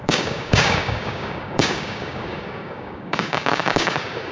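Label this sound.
fireworks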